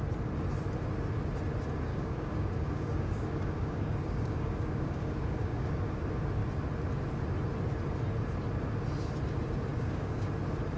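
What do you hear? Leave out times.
Airliner cabin noise: the engines and airflow make a steady, unbroken drone with a low hum under it.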